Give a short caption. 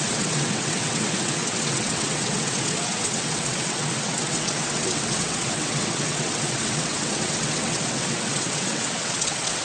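Heavy rain pouring down in a steady hiss, with scattered sharper drop hits.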